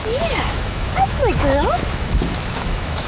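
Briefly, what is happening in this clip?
Young Labrador Retriever puppies whining and squeaking.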